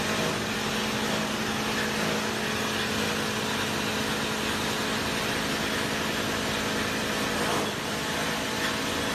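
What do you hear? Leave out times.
QD-600S copper wire granulator line running, with motors and the chopping of scrap cable making a loud, continuous mechanical din over a steady hum.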